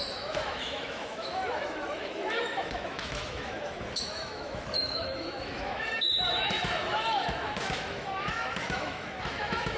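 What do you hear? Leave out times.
Gymnasium sound between volleyball rallies: voices of players and spectators carry in the large hall, with a few short high squeaks of athletic shoes on the hardwood court and a few thuds of a ball being bounced.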